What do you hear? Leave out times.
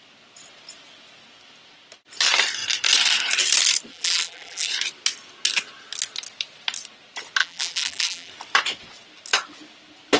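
Short metal chain on the pommel of a Tensa Zangetsu replica sword, jingling and clinking as the sword is handled.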